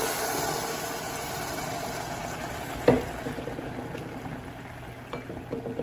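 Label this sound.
sizzling broth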